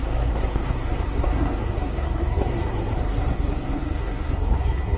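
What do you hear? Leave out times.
Small Honda motorcycle engine running under way.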